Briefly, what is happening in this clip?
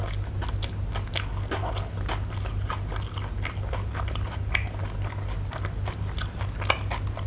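Close-miked hand-eating of milk rice: fingers mixing and squishing wet rice on a steel plate, and moist chewing with scattered small clicks and smacks, over a steady low hum.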